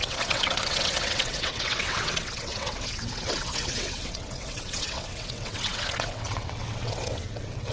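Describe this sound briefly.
A thin stream of water pouring steadily onto a plastic toy tractor and splashing into a muddy puddle.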